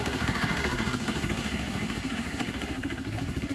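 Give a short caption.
Quick two-wheel hand tractor's single-cylinder diesel engine chugging steadily under load as it pulls a plough through a wet rice field.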